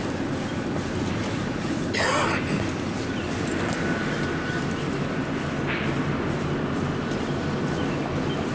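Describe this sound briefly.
Steady low rumble of a fishing boat on a fast river.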